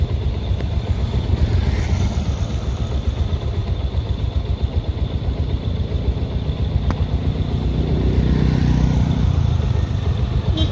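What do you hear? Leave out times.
A vehicle engine idling steadily close by.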